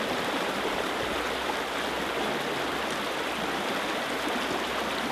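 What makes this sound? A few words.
stream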